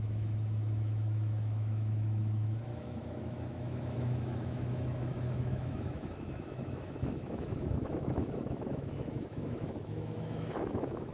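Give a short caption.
Yamaha 130 hp outboard motor running the boat at speed, with water and wind rushing past.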